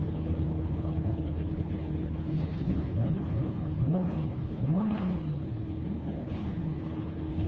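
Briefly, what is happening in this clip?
Several supercar engines idling together.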